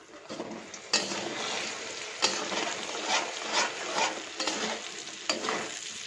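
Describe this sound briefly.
Blended chili, shallot and garlic paste frying in oil in a steel wok, stirred and scraped with a slotted metal spatula.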